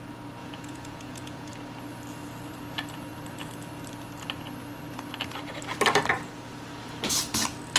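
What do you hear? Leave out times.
Scattered small clicks, taps and light clatter of needle-nose pliers and a third-hand clamp against a small circuit board, as a desoldered mouse microswitch is rocked loose.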